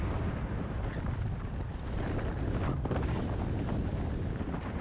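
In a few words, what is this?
mountain bike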